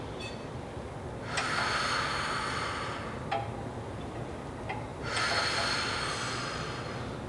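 A woman's long exhalations, twice, about four seconds apart, breathing out on each leg pull of a Pilates reformer exercise, with a few faint clicks between.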